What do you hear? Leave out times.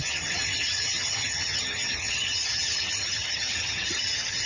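Cicadas (tonggeret) buzzing in a steady, high-pitched chorus.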